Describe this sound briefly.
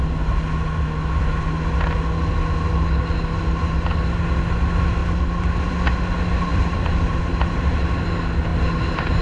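Yamaha marine engine of a small boat running steadily under way, with water rushing past the hull.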